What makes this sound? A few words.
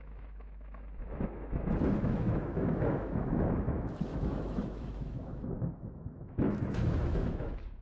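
car engine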